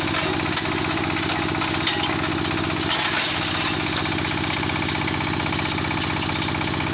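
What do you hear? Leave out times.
Small single-cylinder diesel engine running steadily, belt-driving a small hammer crusher.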